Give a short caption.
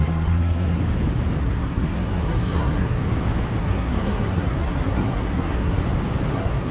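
A road vehicle on the move: steady engine and road noise.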